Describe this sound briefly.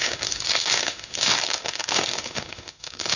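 Foil Magic.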